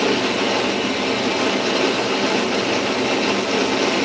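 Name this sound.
mixer grinder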